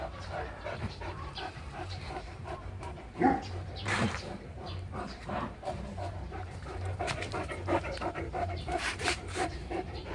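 Great Dane panting in quick, even breaths while tied to its mate after mating. There is a short louder sound about three seconds in.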